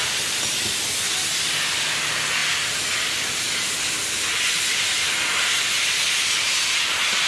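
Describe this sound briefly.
Steady loud hiss.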